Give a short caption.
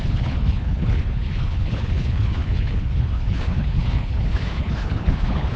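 Wind buffeting the microphone over the steady rush of water along the hull of a Hanse 385 sailing yacht making about 7 knots under sail.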